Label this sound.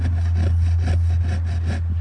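hand saw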